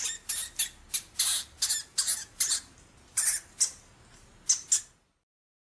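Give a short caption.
European hamster giving short, shrill squeaks and squawks, singly and in quick runs.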